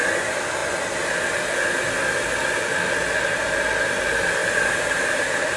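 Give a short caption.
Handheld air dryer blowing steadily on freshly airbrushed acrylic paint to speed its drying: a loud rushing hiss with a steady high whine from its motor.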